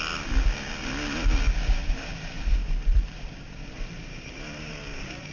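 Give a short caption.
Motocross bike engine revving up and down hard under racing load, heard close from a camera on the bike, with low rumbling and knocks as the bike runs over the rough sand track.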